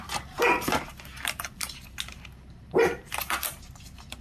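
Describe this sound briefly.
Plastic film lids being peeled off ready-meal trays: irregular crinkling, crackling and tearing of the thin packaging film, in scattered bursts as the lids stick and tear.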